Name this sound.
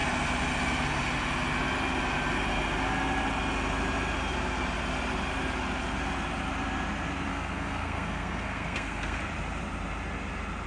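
excavator engine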